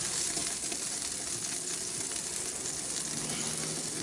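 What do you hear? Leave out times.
Beef neck steaks sizzling under a Beefer's glowing overhead gas burner: a steady hiss with many small crackles and pops of spitting fat.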